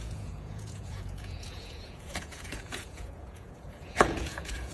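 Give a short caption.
Knife slicing through a roast pork joint's crisp, scored crackling on a wooden cutting board: faint crunching and crackling.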